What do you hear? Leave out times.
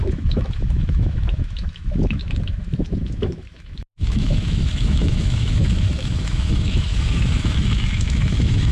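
Mackerel fillets sizzling in olive oil in a frying pan, with crackling spits of oil.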